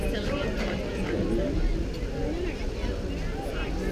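Indistinct chatter of several voices, spectators and players talking over one another, with a steady low rumble underneath.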